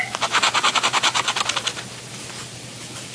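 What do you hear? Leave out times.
Scratch-off lottery ticket being scratched.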